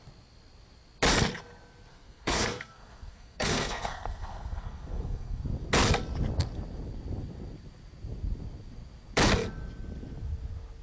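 Five rifle shots from an AR-15, irregularly spaced over about eight seconds, each a sharp crack with a short echoing tail.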